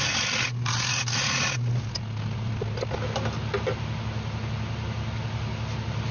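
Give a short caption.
A bowl gouge cuts the inside of a spinning shoestring acacia bowl on a wood lathe, making repeated scraping strokes over a steady low hum.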